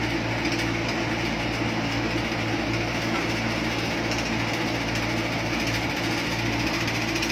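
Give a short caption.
Electric fan running with a steady hum: a low drone with a few held tones under an even hiss, unchanging throughout.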